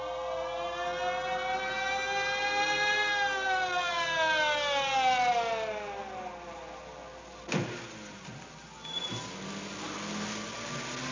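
A wailing tone with many overtones rises for about three seconds and falls for about four over a steady held tone. Both break off about seven and a half seconds in with a single sharp crack, after which only faint low sounds remain.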